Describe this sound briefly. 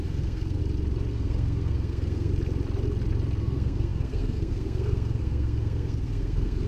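Outboard motor running steadily, pushing a small wooden boat along at trolling speed.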